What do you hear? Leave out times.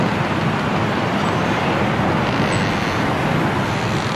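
Strong storm wind blowing steadily, an even rushing noise with no clear rise or fall.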